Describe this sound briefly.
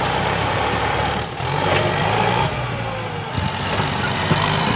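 Diesel engine of an orange Kubota farm tractor working hard under load, its pitch rising and falling as the load changes.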